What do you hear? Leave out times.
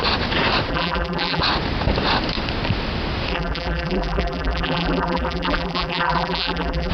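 Felt-tip marker scratching across paper in quick, irregular strokes as it colours in a shape.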